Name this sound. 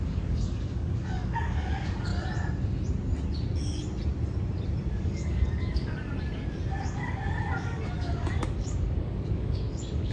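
rooster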